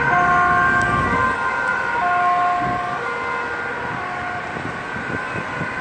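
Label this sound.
ambulance siren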